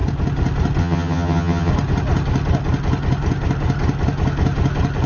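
Small engine of a rice thresher running steadily at idle with an even, rapid pulse.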